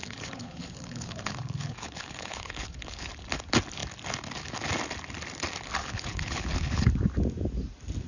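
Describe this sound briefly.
Clear plastic wrap crinkling and crackling as it is pulled off a stack of miniature metal plates.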